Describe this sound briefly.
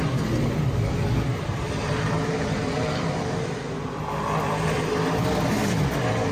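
Super late model race cars' V8 engines running at low speed as the cars roll past, rising and falling with occasional sharp throttle blips.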